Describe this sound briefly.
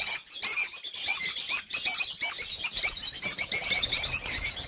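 A flock of peach-faced lovebirds chattering nonstop in dense, high-pitched chirps, with the flutter of wings as birds take off.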